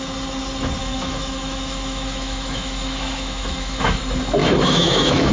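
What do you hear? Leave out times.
Makino A55 horizontal machining center running its program.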